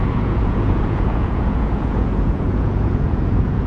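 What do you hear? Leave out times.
City street traffic: cars and a van driving past over a constant low rumble.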